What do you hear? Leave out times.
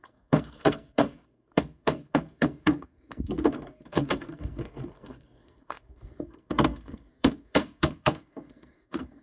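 Metal clips on the lid of a plywood shipping crate being pried loose one after another with a hand tool: a long run of sharp clicks, snaps and knocks.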